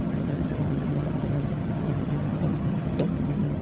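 Steady road and tyre rumble inside a moving car's cabin on wet pavement, with a light click about three seconds in.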